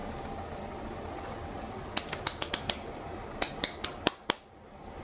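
A quick series of sharp clicks: five in about a second, then after a short pause four more, the last two the loudest.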